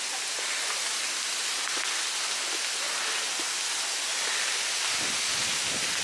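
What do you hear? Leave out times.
Steady hiss of rain falling on the forest canopy.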